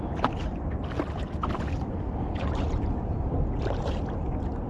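Short splashes and knocks at the side of a small fishing boat as a hooked fish is brought in, over a steady low rumble of water and boat noise.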